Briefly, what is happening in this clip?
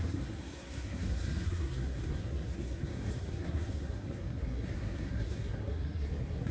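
Freight cars of a long train (tank cars, boxcars and autoracks) rolling steadily past: a heavy low rumble of steel wheels on the rails with a continuous clicking.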